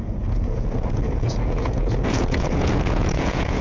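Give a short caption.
Car driving on a snowy road, heard from inside the cabin through a dashcam: a steady low road and engine rumble.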